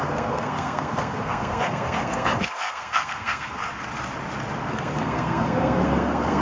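A dog panting in quick breaths, clearest around the middle, over a steady rushing background.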